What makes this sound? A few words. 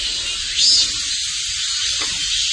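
insects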